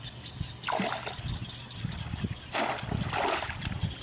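Water splashing and sloshing as a person wades and bends down in a shallow pond, with a few separate splashes, about a second in and twice near the three-second mark.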